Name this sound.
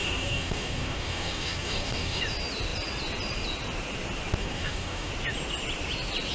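songbird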